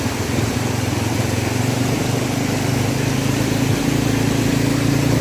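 An engine running steadily with a low, even hum; its pitch shifts slightly about three and a half seconds in.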